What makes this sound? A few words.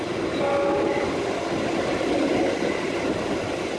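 train horn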